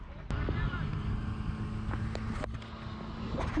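A sharp knock about half a second in, then a steady low rumble with a faint hum on the helmet camera's microphone. Near the end comes a loud shout of "two, two", calling for a second run.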